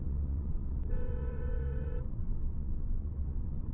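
A car horn sounds once for about a second, over the steady low rumble of road and engine noise inside a moving car's cabin.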